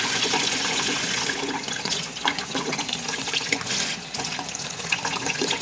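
Water running steadily from a utility-sink faucet through a flow-restrictor insert that gives an almost showerhead-like spray, splashing into the sink.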